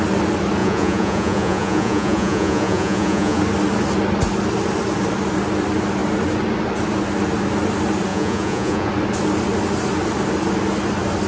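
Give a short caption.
Gravity-feed paint spray gun hissing as compressed air atomises paint.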